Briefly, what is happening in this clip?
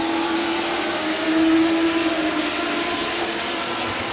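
A pack of INEX Legend cars racing, their four-cylinder motorcycle engines running hard at high revs, with several engine notes rising and falling over one another.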